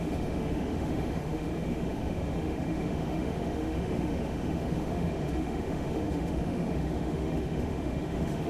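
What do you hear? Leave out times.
Pilatus PC-12's single Pratt & Whitney PT6A turboprop running steadily on the ground, heard from inside the cabin: a dense rumble with a high, even turbine whine over it.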